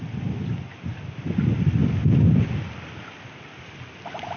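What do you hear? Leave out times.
Clear liquid pouring from a metal can into a power tiller's filler neck, with irregular low gurgling swells.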